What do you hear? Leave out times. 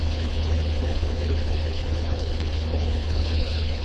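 Steady drone of a Socata TB10 Tobago's four-cylinder piston engine and propeller, heard from inside the cabin in cruise flight. A constant low hum sits under an even rush of air noise.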